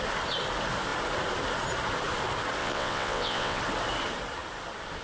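Steady rush of water from a forest waterfall and stream, with a bird giving two short high chirps. The water noise drops somewhat about four and a half seconds in.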